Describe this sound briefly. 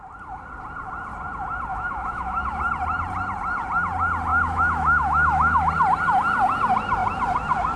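Police car siren in a rapid up-and-down yelp with engine and traffic rumble beneath, passing very close: it swells to a peak and fades away.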